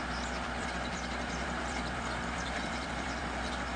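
Engine of a truck-mounted core drilling rig running steadily at a low, even idle.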